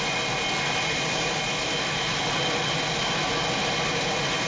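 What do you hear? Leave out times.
Airliner jet engines running steadily: a loud roar with a high, steady whine over it.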